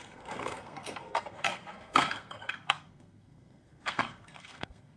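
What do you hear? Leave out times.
Cardboard box of an Emco Blox toy dump-truck set being opened by hand and its hard plastic building-block parts pulled out and handled: irregular scrapes, rustles and plastic clatters.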